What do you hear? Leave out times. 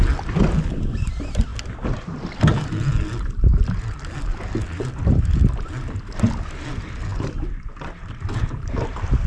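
Wind buffeting the microphone and water slapping against a small boat's hull, in uneven gusts and slaps.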